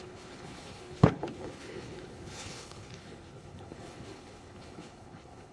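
A single sharp knock about a second in, over faint rustling: the cut roe deer haunch being set down on a wooden table.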